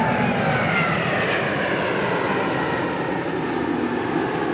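Boeing 787 Dreamliner's Rolls-Royce Trent 1000 turbofans at takeoff power during the takeoff roll and rotation. A steady jet roar carries an engine whine that falls in pitch as the airliner passes.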